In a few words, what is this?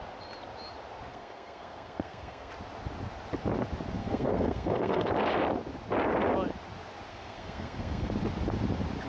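footsteps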